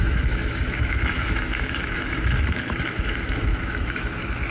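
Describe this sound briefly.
Chicken nuggets deep-frying in hot oil: a steady sizzle over a low rumble, with a few faint ticks, that cuts off abruptly.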